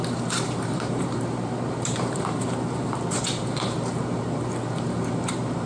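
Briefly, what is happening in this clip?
Biting into corn on the cob close to the microphone, the kernels crunching in scattered sharp crackles and clicks over a steady low hum.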